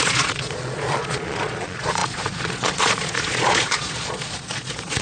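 Grainy red dirt block crumbling between wet hands: irregular gritty crunches and crackles as clumps break off and drop into muddy water.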